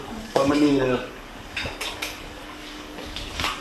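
Dishes and glassware clinking and knocking against each other and the counter as they are handled, with several sharp clinks about two seconds in and another near the end.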